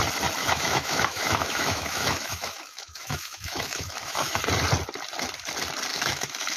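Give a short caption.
Foil-lined bubble-wrap insulation and plastic packaging crinkling and rustling as they are handled and pulled open.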